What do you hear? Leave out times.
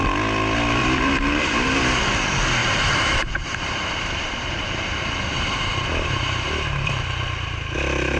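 Dirt bike engine being ridden around a motocross track, its revs climbing and falling several times as the throttle is opened and closed through the corners and straights. A few sharp knocks cut through the engine.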